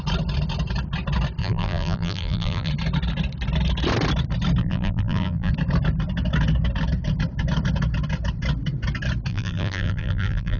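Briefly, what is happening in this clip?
Motorboat engine running steadily with a deep, even rumble.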